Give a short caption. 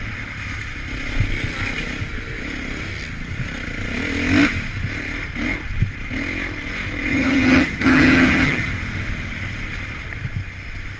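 Honda CRF450 motocross bike's single-cylinder four-stroke engine being ridden hard, revving up and easing off again and again, its pitch climbing in sweeps several times, heard from the rider's helmet camera.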